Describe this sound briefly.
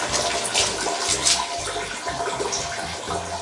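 A stream of liquid splashing into a toilet bowl.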